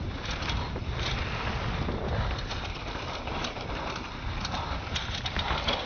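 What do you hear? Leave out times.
Enduro motorcycle ridden over rough terrain, its engine running under heavy wind noise on the onboard microphone, with frequent short knocks from the bike over the ground.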